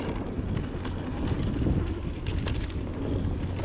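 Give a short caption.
Wind on the microphone and the rumble of an e-mountain bike rolling over a dirt trail, with scattered clicks and rattles from the bike over bumps.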